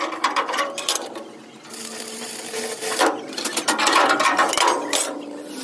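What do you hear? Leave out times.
Metalwork on the steel plates of a broken crane boom: repeated hammer blows, clanks and scraping on thick steel, in short snatches.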